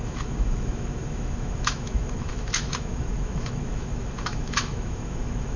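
3x3 Rubik's cube being turned by hand: a scattering of light, irregular plastic clicks as the layers snap round, loudest about three seconds in.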